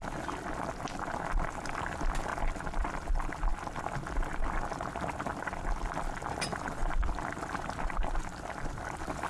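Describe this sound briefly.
A small pan of masala gravy bubbling as it simmers, with occasional soft thumps.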